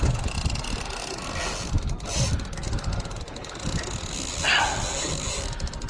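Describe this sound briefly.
Wind rumbling on the microphone on an open boat, with intermittent mechanical clicks and whirs from a heavy fishing reel as line is worked against a hooked shark.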